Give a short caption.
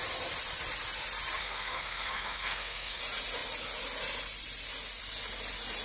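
High-pressure washer lance spraying a steady hissing jet of water against a tanker truck's steel tank, wheels and underbody. The spray's sound shifts as the jet moves over different surfaces.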